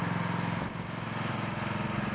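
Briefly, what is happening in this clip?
Riding lawn mower engine running steadily as the mower drives across the lawn.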